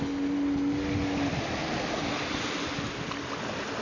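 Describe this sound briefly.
Jet ski engine running over the sea.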